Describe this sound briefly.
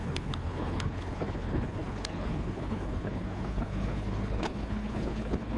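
Cars driving together in traffic: a steady engine and road drone.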